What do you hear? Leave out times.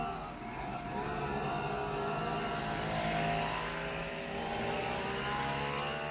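Small moped and cyclemotor engines buzzing past one after another, several at once, their pitches rising and falling as each rider pulls away and passes.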